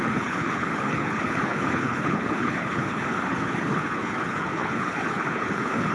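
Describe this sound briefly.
Big river whitewater rapid rushing, a loud, steady wash of crashing water.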